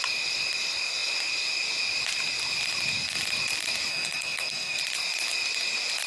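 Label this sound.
campfire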